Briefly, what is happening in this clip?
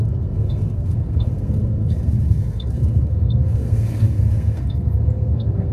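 Engine and road rumble inside a moving taxi's cabin.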